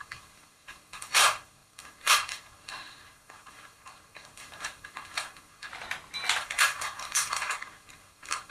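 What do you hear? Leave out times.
Spring-powered Nerf N-Strike Elite Spectre REV-5 dart blaster being fired and primed.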